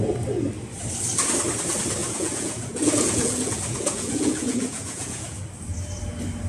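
Pigeons cooing, a run of repeated low coos.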